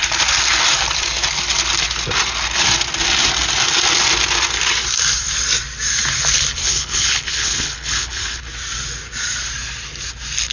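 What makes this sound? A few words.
tissue paper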